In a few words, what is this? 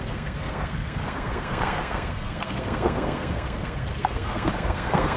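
waves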